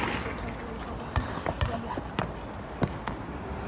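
A short run of sharp knocks at uneven intervals, about six in all, starting a little past the middle, the loudest about halfway through.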